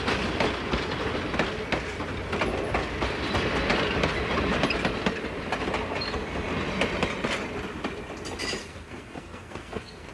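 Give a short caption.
Passenger cars rolling past on jointed rail, their wheels clicking over the rail joints.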